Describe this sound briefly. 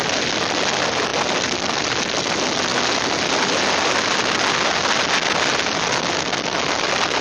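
Loud, steady wind noise buffeting the microphone of a moving Ural sidecar motorcycle, with the bike's flat-twin engine running underneath.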